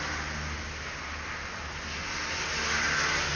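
Steady low background rumble with a hiss over it, growing louder about two and a half seconds in.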